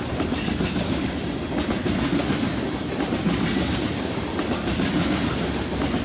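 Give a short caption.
A mixed freight train's cars (autoracks, covered hoppers, tank cars) rolling past with a steady heavy rumble and the clickety-clack of wheels on the rails.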